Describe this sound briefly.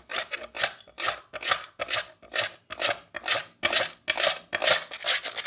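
Raw peeled potato slicing on a plastic mandoline slicer.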